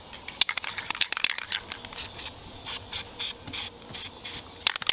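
Aerosol spray paint can sprayed through a stencil in repeated short hissing bursts, with a few sharp clicks between them.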